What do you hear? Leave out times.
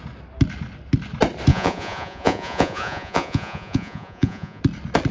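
Dominator "Out Cold" 500 gram consumer fireworks cake firing.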